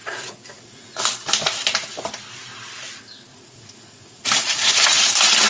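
Handling noise on a kitchen counter: a few light knocks, then, about four and a half seconds in, a loud crinkling rustle full of small clicks.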